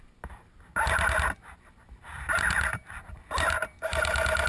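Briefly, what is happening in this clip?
JG AKS-74u airsoft electric gun firing four short full-auto bursts, a fast even rattle of shots.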